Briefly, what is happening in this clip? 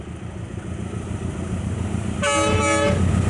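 Indonesian passenger train's diesel locomotive approaching: its horn sounds one long blast.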